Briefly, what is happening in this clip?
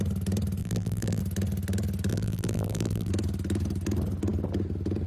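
An engine running steadily at a constant speed, with a fast even pulsing.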